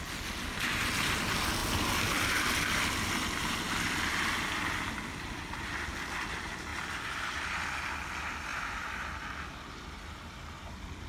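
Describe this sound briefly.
Distant jet airliner's engines.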